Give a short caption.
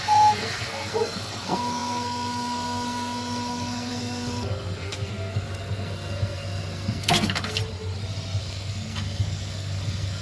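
Flashforge Creator Pro 3D printer running, its fans and motors humming steadily.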